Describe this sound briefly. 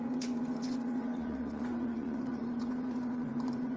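Eggs being cracked into a ceramic bowl: a few sharp cracks and taps of eggshell against the bowl. Under them runs a loud, steady low hum.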